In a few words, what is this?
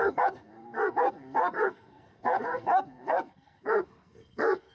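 dog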